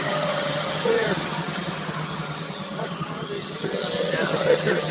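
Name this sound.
RC jet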